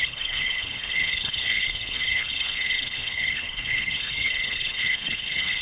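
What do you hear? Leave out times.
Night-time insect chorus of crickets: several insects call at once at different pitches, each in steady, rapid, even pulses.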